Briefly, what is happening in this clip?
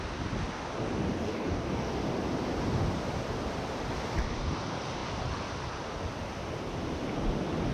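Ocean surf washing and breaking, rising and falling in slow surges.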